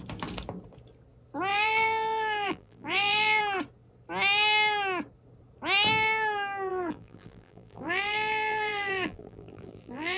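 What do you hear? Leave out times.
A domestic cat meowing over and over.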